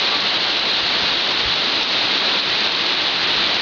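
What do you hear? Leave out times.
Rain shower falling steadily: an even hiss, dipping briefly a few times.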